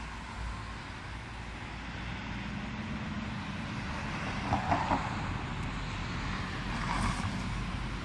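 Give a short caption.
A 52-metre rubber-tyred VAL metro train running along an elevated viaduct, mixed with road traffic below. The sound swells slowly.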